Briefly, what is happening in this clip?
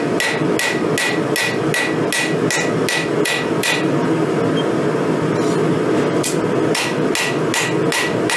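Hand hammer forging a red-hot knife blade on a 132-pound Vevor steel anvil.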